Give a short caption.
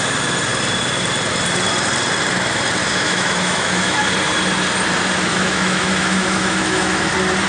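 Steady road-traffic noise from a highway.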